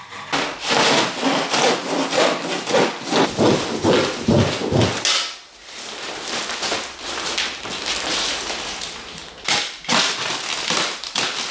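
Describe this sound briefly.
Building work on a stud wall: tools and materials knocking irregularly, with scraping and rubbing in between.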